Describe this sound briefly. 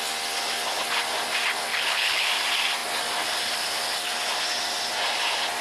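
Pressure washer jet blasting a brake caliper on wet asphalt.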